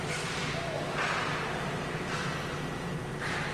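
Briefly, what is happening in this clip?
Ice hockey game sounds.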